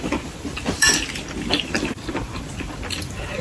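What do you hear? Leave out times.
A person eating quietly with a metal spoon: soft chewing and mouth sounds with scattered sharp clicks of the spoon against the bowl.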